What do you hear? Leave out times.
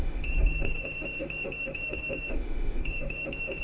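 Geeetech E180 Z-axis stepper motor creeping the print head up in 0.05 mm steps.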